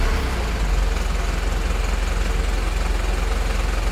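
Mitsubishi Fuso truck's 4M50 four-cylinder turbo diesel engine idling steadily, with an even low pulsing from its firing.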